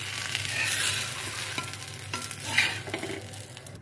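Paneer masala dosa frying on a hot tawa: a steady sizzling hiss that swells briefly about a second in and again near the end.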